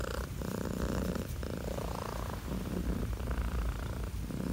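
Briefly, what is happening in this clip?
Tabby cat purring steadily while being stroked.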